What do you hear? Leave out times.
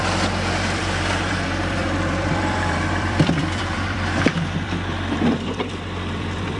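An engine running steadily at one even pitch.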